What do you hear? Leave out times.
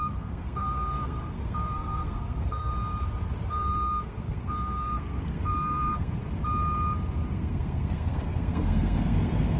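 Mack front-loader garbage truck's diesel engine running.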